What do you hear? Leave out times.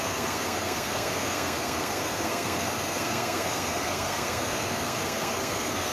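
Steady rain: a dense, even hiss with no single drops standing out.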